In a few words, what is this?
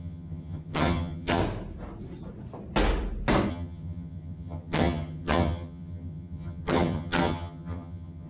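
medicine ball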